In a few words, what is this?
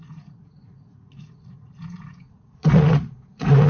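food processor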